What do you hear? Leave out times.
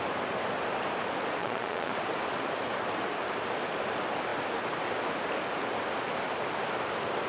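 Steady, even rushing noise with no rhythm, strokes or tones.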